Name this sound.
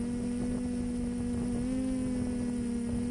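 model plane motor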